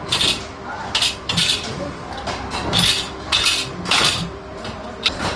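Sharp metallic knocks and clinks of aluminium ladder rails and rungs being fitted and tapped together, about a dozen irregular strikes, each with a short ring.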